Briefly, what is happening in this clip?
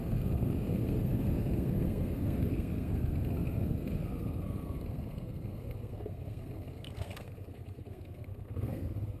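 Honda Transalp's V-twin engine running as the bike rides a dirt track.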